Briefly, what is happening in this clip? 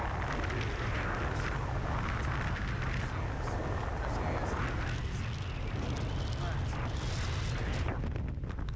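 Strong, steady wind buffeting the action camera's microphone as a skydiver descends under an open parachute.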